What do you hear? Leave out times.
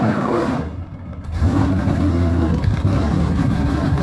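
A 1960s Super Stock drag car's V8 engine is revved and held loud at the starting line.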